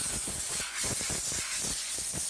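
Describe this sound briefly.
Electric air compressor motor running with a steady hum.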